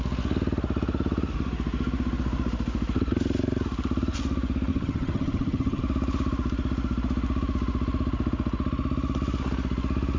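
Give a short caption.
Off-road trail motorcycle engine revving up and down under load, with a few sharp knocks.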